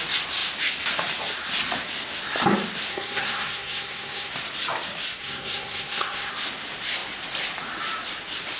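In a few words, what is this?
scrubbing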